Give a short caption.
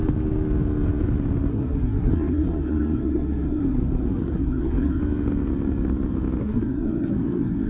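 Yamaha MT25's 250 cc parallel-twin engine running through an aftermarket Sakura muffler while being ridden.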